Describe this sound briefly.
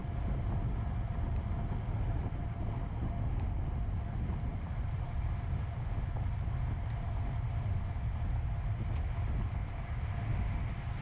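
Steady wind rumble buffeting the microphone, with a faint steady tone running through most of it.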